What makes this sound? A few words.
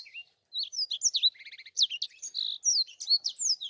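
finch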